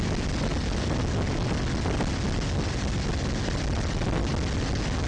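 Loud, steady wind rush buffeting the microphone of a motorcycle being ridden, with vehicle and road noise underneath.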